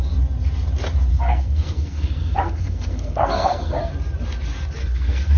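A dog barks about four times over a steady low rumble.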